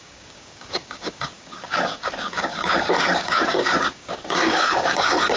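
A metal spoon stirring ketchup and mayonnaise together in a wooden bowl. A few light clicks come about half a second in, then rapid scraping strokes follow, with a brief pause near the middle.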